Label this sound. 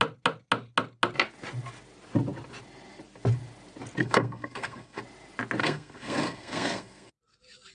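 mallet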